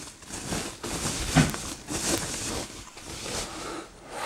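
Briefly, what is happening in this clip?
Rustling and crinkling of a plastic protective wrap as a computer monitor is pulled out of it, with a few sharper crackles.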